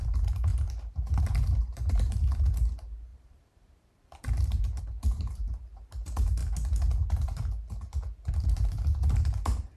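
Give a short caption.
Typing on a computer keyboard: rapid keystrokes in three runs.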